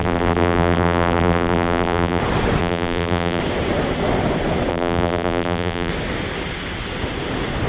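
Steady rush of airflow buffeting the microphone of a camera carried on a paraglider in flight, easing a little toward the end.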